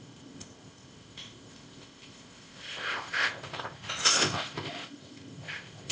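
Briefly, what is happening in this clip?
Small metal clicks and light rattling as a golf-cart carburetor is handled and probed with a thin wire.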